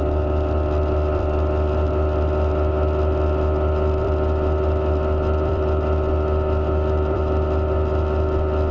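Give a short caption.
Bass boat's outboard motor running steadily at high cruising speed, with a level, unchanging pitch and the rush of water and wind under it.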